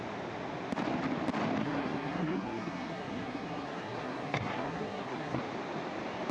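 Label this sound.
fireworks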